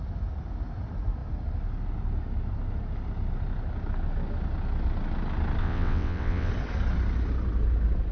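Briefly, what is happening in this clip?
A motor vehicle drives past on the street.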